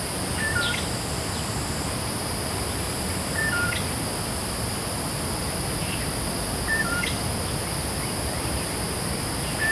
桃米巷, 桃米里, Taiwan - Birds call
Birds singing, Traffic Sound
Zoom H2n MS+XY
Puli Township, 桃米巷11-3號, 13 August 2015